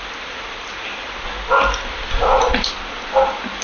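An unseen animal whining in three short, high calls, the first nearly two seconds in and the others about half a second and a second after it.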